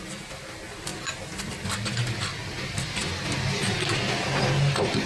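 Small metal clicks and scraping from the rusty striker mechanism of an old bicycle bell being worked apart by hand. There is one sharp click about one and a half seconds in, then a cluster of clicks with some rubbing near the end, the loudest about five seconds in.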